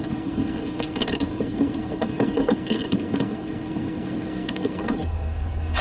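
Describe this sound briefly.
Small scattered clicks and scrapes of a screwdriver working Torx screws out of a vacuum cleaner motor's housing.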